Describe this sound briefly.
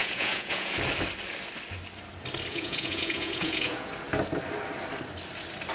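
Kitchen tap running, a steady stream of water splashing into a sink.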